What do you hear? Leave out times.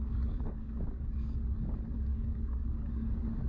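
Steady vehicle motor noise with a constant hum and wind rumbling on the microphone, from a camera moving alongside at running pace. A few brief high-pitched wavering sounds cut through.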